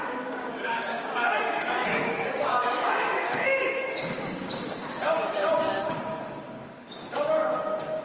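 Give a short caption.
Basketball dribbled and bounced on a hardwood gym floor during a youth game, with indistinct voices of players and spectators echoing in the large gym.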